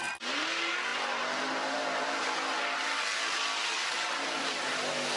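Mud truck's engine running hard at high revs as it churns through a mud pit. The pitch rises just after an abrupt break near the start, then holds high and steady.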